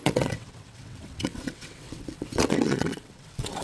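Plastic LEGO bricks clicking, rattling and scraping on a wooden floor as toy robots are pushed around by hand. There is a cluster of clicks at the start, a few more about one and a half seconds in, and a longer rattling bout near the three-second mark.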